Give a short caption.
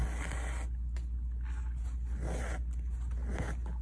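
An embroidery needle and double strand of thread drawn through fabric by hand, a rasping pull heard a few times.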